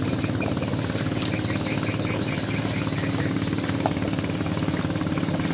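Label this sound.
boat engine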